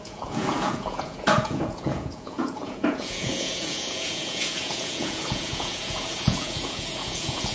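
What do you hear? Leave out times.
Staffordshire bull terrier puppy licking milk and licking her lips: scattered wet licks and smacks.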